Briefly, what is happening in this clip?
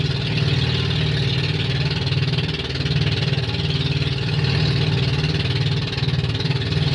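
Engine of a motorized outrigger boat running steadily with the boat under way across choppy water.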